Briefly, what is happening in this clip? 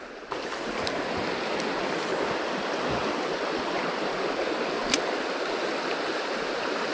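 Shallow river flowing over gravel.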